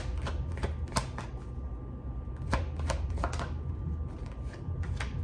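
A deck of tarot cards being shuffled by hand, with irregular crisp snaps of the cards striking each other, some in quick clusters.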